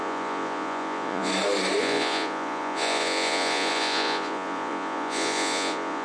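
Wood lathe running with a steady hum while a turning tool cuts the spinning wooden handle blank in three short passes, each a scraping rush of shavings coming off.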